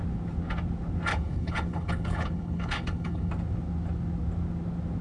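Light metallic clicks, about one every half second, as a nut and washer are threaded by hand onto a bolt through a steel mounting bracket, over a steady low hum.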